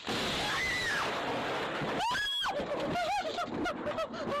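Close thunderclap breaking suddenly about a quarter second in and overloading the microphone, staying loud throughout. A person screams about two seconds in, followed by a string of short rising-and-falling cries.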